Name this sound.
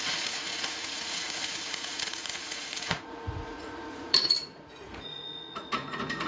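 welding arc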